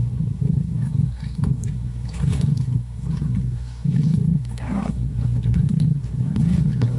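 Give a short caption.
Mother cat purring very loudly and steadily while licking her newborn kittens, with small wet licking clicks.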